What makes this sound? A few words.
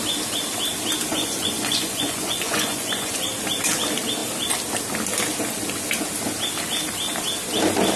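stirring spoon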